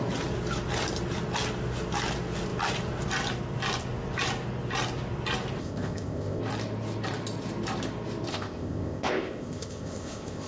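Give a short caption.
Steady hum and hiss of a kitchen range with anchovies frying in a wok.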